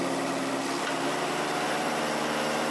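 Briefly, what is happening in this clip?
Engine of a crane truck running steadily under the load of its UNIC truck-mounted crane, its pitch shifting up and down several times as the boom is worked.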